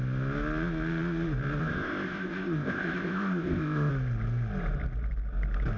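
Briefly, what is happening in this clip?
Honda dirt bike's single-cylinder four-stroke engine under way.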